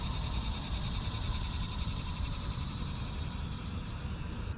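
Wind rumbling on the camera microphone, with a high, rapidly pulsing buzz in the background that stops abruptly near the end.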